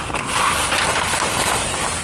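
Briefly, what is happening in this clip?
Rustling and crackling of self-adhered flashing tape as its paper release liner is peeled off and gloved hands press the tape onto the jamb.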